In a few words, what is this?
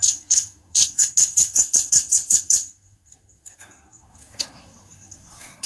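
nuthatch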